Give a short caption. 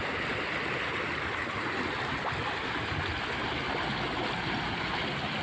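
Muddy rainwater rushing and splashing along a swollen drainage ditch, a steady rush of water.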